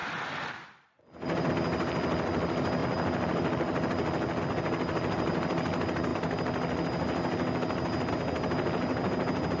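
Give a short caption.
Helicopter rotor and turbine noise, steady with a rapid chop and a thin high whine.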